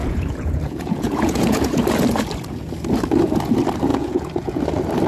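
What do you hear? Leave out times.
Shallow seawater sloshing and splashing around wading legs and a floating plastic crab box, with a few short knocks as the box is handled and a crab goes in.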